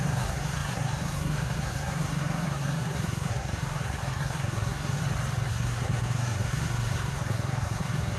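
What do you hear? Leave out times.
Motorcycle engine of a sidecar taxi (saleng), heard from the sidecar seat, running steadily at cruising speed.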